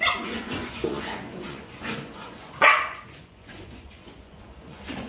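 Rottweiler puppies play-fighting, giving several short barks and yips; the loudest, a sharp bark, comes about two and a half seconds in.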